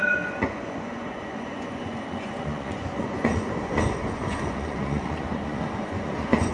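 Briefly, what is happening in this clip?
A light rail tram passing along the street.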